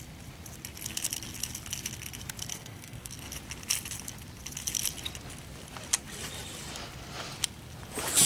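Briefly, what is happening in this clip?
Fishing gear being handled in a kayak: scattered small clicks and rattles over a low rumble.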